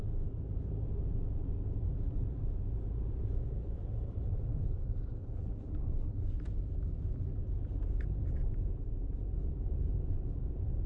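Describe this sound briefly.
Fiat Ducato van's engine and road noise heard from inside the cab while driving, a steady deep rumble with an even engine hum.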